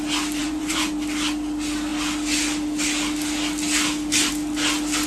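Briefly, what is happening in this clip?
Hands rubbing fine couscous grains coated in oil in a wooden bowl.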